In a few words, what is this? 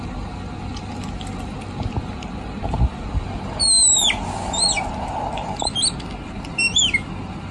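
otter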